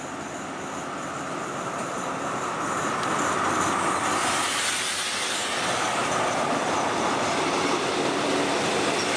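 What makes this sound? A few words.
train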